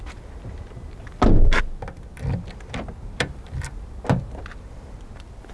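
Driver's door of a 2012 Volkswagen up! three-door shut with a single heavy thud about a second in, followed by a couple of lighter clicks.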